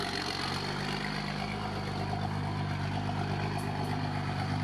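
Mercedes-Benz Unimog's diesel engine running at low revs as the truck creeps past close by, a steady low drone.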